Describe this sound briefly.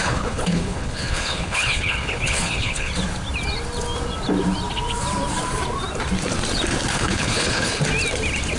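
A flock of backyard hens clucking quietly as they peck through compost mulch.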